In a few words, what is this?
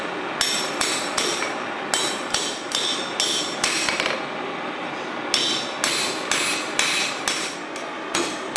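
hammer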